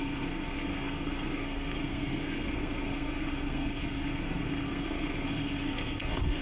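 Jeep Cherokee's power tailgate closing over a steady hum, ending about six seconds in with a sharp click and a thump as it latches shut.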